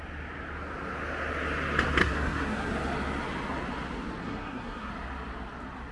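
A car passing by on the street, its tyre and engine noise swelling to a peak about one and a half seconds in and then slowly fading away. A couple of sharp clicks come as it goes by.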